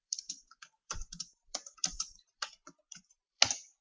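Typing on a computer keyboard: quick, uneven runs of keystrokes, with one heavier key press near the end.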